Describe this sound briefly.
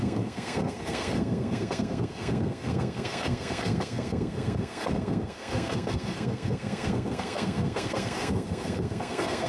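Running noise of a KiHa 48 diesel railcar heard through open trolley-car windows at speed: wheels clattering over the rails with the diesel engine running underneath.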